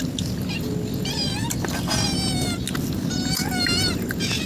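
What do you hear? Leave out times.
Eating with the fingers: scattered short smacks and clicks of chewing and of picking fried fish and rice off a banana leaf.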